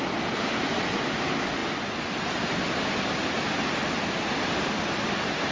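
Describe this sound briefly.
Burney Falls waterfall, a steady, loud rush of water pouring down the cliff into the pool below.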